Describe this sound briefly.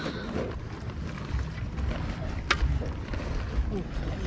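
Wind rumbling on the microphone over open-air lakeside ambience.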